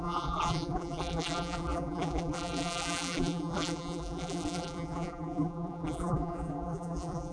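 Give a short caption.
Close-miked chewing and soft mouth sounds of a person eating barbecued meat, with a few light clicks of a metal fork against the takeout container.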